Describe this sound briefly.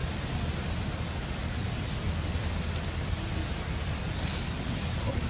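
Insects droning steadily at one high pitch over a low, steady background rumble.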